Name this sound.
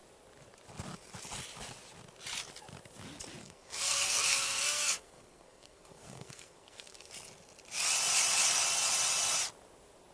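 ice auger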